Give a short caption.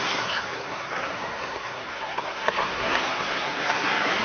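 Small ocean waves breaking and washing up a sandy beach.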